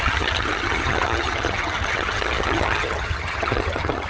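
Flowing river water: a steady, soft rushing hiss of current, with irregular low rumbles underneath.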